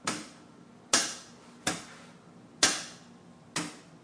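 A boat's light switch flicked on and off: five sharp clicks at uneven spacing, roughly one a second, each with a short fading tail.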